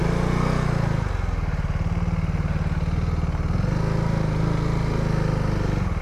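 KTM Duke 390's single-cylinder engine running at low revs while the bike is ridden off-road. Its note changes level a few times.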